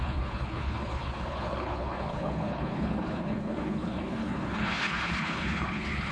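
Dark horror ambience: a steady low rumbling drone under a haze of hiss, with a noisy swell that builds to a peak about four and a half seconds in and then fades.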